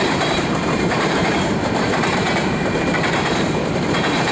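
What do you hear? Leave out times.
Covered grain hopper cars of a freight train rolling past: a steady rumble of steel wheels on rail with clickety-clack over the rail joints and a faint steady high whine above it.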